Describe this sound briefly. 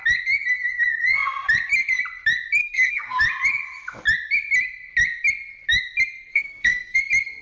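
Small dog 'singing': a high-pitched, squeaky whine-howl held near one pitch and breaking into many short squeals, one after another.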